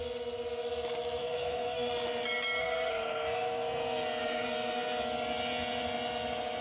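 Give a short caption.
Electric motor and propeller of a JJRC M02 RC model plane buzzing steadily in flight and in a nose-up hover, the pitch wavering slightly with the throttle.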